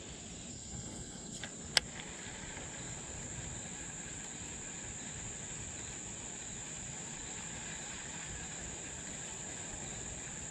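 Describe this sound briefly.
Insects chirring steadily in a high, even drone.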